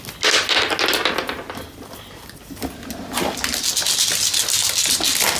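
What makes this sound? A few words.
candy wrapper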